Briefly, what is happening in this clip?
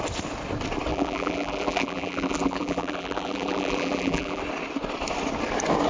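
Yeti SB6 mountain bike riding down a rocky trail: a steady noise of tyres rolling over rock and dirt, broken by knocks and rattles from the bike as it hits bumps.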